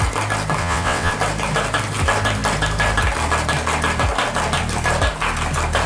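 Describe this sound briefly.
Ice rattling inside a stainless steel cocktail shaker that is being shaken vigorously: a rapid, steady clatter.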